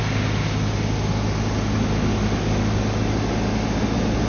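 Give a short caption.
ICP Savannah ultralight's engine and propeller droning steadily, heard from inside the cockpit in flight.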